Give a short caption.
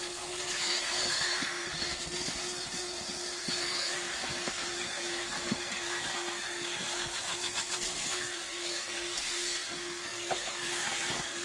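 Vacuum cleaner running steadily: a constant motor hum with a hiss of rushing air as its hose nozzle works over car floor carpet.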